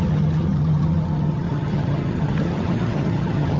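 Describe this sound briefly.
Yamaha WaveRunner jet ski engine under way.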